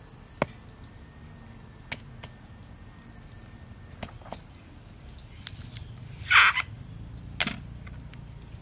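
Machete working a roasted bamboo tube of khao lam open: a handful of scattered sharp knocks and cracks of blade on bamboo, the loudest and longest crack a little past the middle as the bamboo splits.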